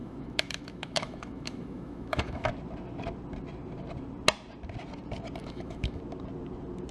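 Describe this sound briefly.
A thin plastic bottle and a plastic bottle cap being handled: scattered light clicks and crinkles.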